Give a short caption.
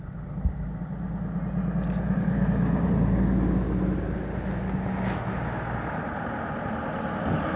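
Heavy trucks' diesel engines running as they pull away and pass close by, with the engine note stepping up and down several times as they accelerate and change gear.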